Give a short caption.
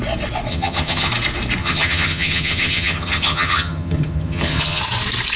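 Toothbrush scrubbing teeth in irregular scratchy strokes.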